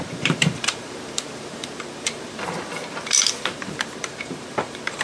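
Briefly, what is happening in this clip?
Light, irregular clicks and taps of small steel parts being handled as a 1911 pistol's barrel bushing is fitted over the barrel at the front of the slide during reassembly.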